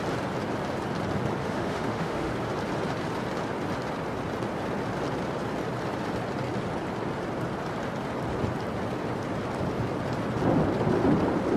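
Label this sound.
rain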